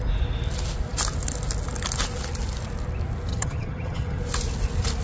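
Dry straw and dead leaves crackling and rustling in scattered clicks as a large watermelon is handled and turned over on the ground, over a low steady rumble.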